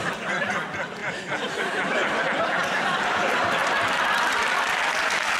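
Studio audience laughing, filling out into a steady wash of laughter and applause.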